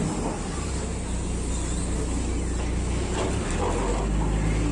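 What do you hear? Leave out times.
Engine running steadily with a low drone.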